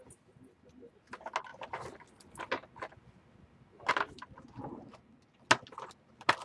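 Small Color Burst powder jars being handled, clicking and knocking against each other and the work surface, with a few sharp knocks in the second half.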